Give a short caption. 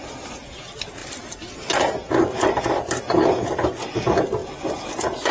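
Brass refrigerant hose fitting being screwed back onto the mini-split's service port by gloved hands.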